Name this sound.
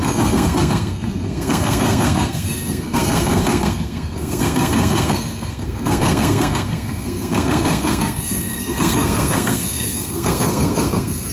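freight train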